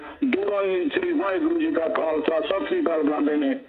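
Speech only: a person talking steadily, with a brief pause just after the start.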